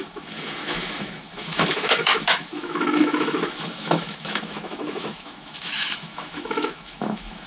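Guinea pigs moving over the cage bedding toward a bowl of greens, with short low calls; three sharp clicks come in quick succession about two seconds in.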